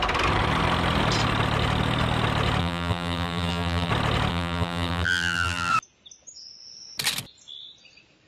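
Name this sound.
tractor engine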